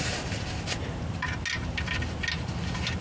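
A paper towel rustling briefly near the start, then a few faint, scattered small clicks from handling work under a car, over low steady background noise.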